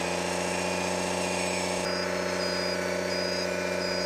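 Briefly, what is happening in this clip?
A 1/14-scale Stahl/Liebherr 742 RC hydraulic bulldozer running with a steady, engine-like drone of several tones.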